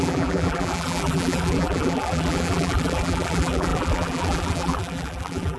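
Wind buffeting the microphone over the rush of water along the hull of a longtail boat under way.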